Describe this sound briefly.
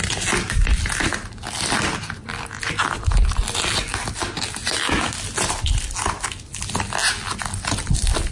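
Close-up crackling and tearing as clay and foam slime are pulled out of small plastic containers, with sharp clicks of the plastic cases and lids being handled. The sounds come in irregular quick bursts.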